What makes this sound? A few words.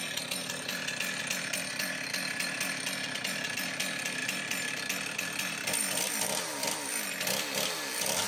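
chainsaw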